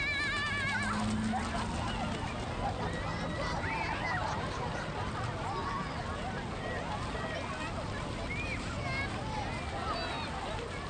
Warm day, children running and shouting, their feet hitting the water mirror.
[Tech.info]
Recorder : Tascam DR 40
Microphone : internal (stereo)
Edited on : REAPER 4.611
13 April 2014, ~16:00